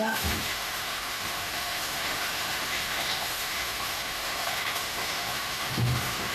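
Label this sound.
frying pan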